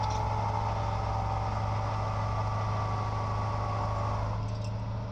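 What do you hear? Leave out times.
Tow truck's engine running steadily with a high whine over a low hum.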